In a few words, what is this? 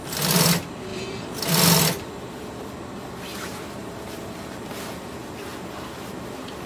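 sewing machine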